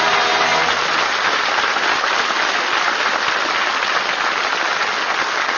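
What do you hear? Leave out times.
Studio audience applauding.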